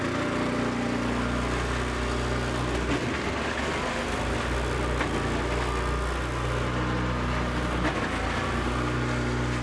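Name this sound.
wood chipper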